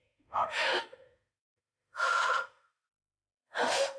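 A woman's heavy, breathy exhalations, three of them, each about half a second long and about a second and a half apart.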